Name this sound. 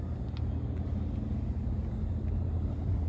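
vehicle engine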